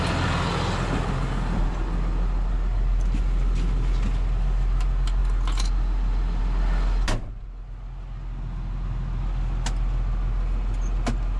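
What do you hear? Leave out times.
John Deere 6930 tractor's six-cylinder diesel engine running steadily under load while pulling a Väderstad Cultus cultivator.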